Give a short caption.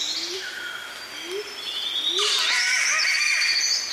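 Rainforest morning bird chorus with calls of spotted catbirds and Lewin's honeyeaters.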